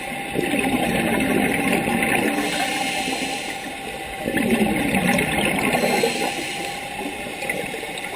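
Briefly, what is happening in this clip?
Scuba regulator breathing heard underwater.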